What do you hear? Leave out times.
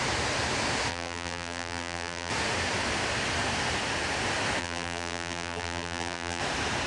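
Mountain waterfall and stream rushing steadily, a loud, even wash of water noise with no break or change.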